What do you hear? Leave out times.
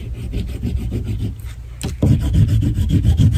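Green oil pastel rubbed rapidly back and forth on construction paper, colouring in a leaf.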